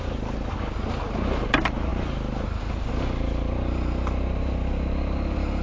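Sinnis Terrain 125's single-cylinder engine running steadily as the motorcycle is ridden off road, with a sharp knock about two seconds in.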